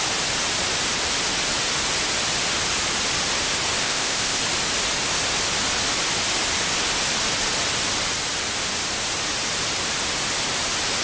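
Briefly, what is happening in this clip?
Steady, loud white-noise hiss like static, strongest in the highs.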